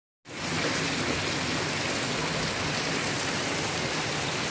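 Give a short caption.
Steady rain falling on a street and off a roof edge: a dense hiss speckled with many fine drop clicks.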